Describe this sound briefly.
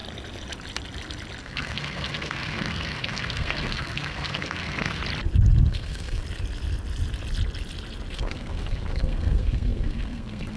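Water running from a garden hose onto soil and plants as a bed is watered.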